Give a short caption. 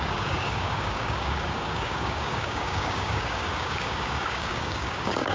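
Water trickling and running steadily in a backyard garden pond.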